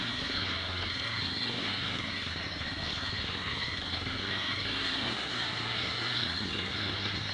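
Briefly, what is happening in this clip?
Kymco MXU 500 quad's single-cylinder four-stroke engine running under way on a dirt track. The engine note rises and falls a little with the throttle over a steady rush of noise.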